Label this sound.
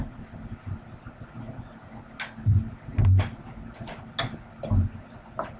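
fork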